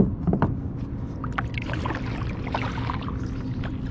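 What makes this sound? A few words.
kayak paddle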